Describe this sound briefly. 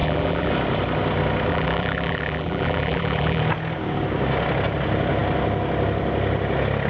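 An engine idling steadily, a continuous low drone that does not rise or fall.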